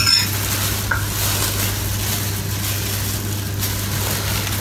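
A clear plastic bag rustles briefly as it is handled, just after the start, with a small click about a second in. After that there is a steady hiss over a low, even hum.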